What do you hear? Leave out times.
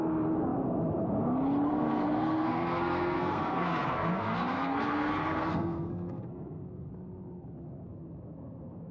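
Drift car engine heard from a camera mounted on the car's body, its revs sweeping up and dropping back again and again as the car is thrown through corners.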